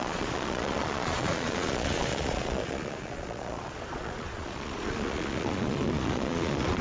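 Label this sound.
ocean waves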